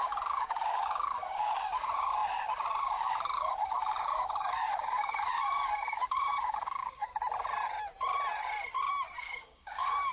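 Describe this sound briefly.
A flock of common cranes calling in flight, many overlapping trumpeting calls repeating without pause.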